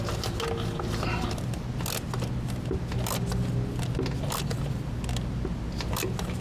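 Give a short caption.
Scattered light metallic clicks and scrapes of a wrench tightening the nut on a car starter's terminal stud, over a steady low hum.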